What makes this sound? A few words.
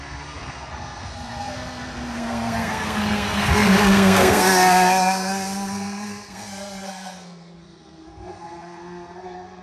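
rally car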